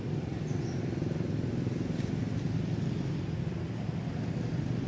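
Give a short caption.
A steady low rumble, with a few faint short high squeaks now and then.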